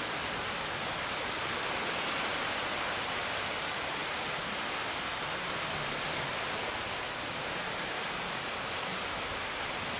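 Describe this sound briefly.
Steady rushing noise of wind and water on a sailing boat under way, an even hiss with a fluttering low rumble.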